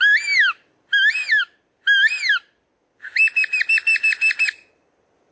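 A peppermint-tree leaf whistle, blown between the thumbs of cupped hands, imitating bird calls. It gives three separate rising-and-falling whistles, then a quick run of about eight short notes.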